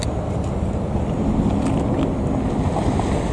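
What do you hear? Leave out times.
Steady wind rumble buffeting an outdoor microphone by the sea, a continuous low noise without any distinct tone.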